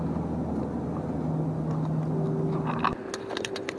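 Steady low rumble, then after a sudden cut a quick run of sharp clicks near the end as a metal tape measure is handled.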